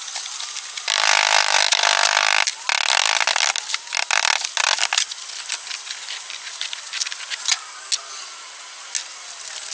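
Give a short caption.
Foundry molding sand being tipped and worked by hand into a wooden flask.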